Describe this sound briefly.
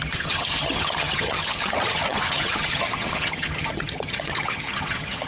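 Shallow marsh water sloshing and splashing.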